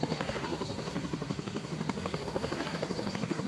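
Mi-8 helicopter running with its rotors turning: a steady, rapid, even beat of the rotor blades over a constant engine hum, with a thin high whine.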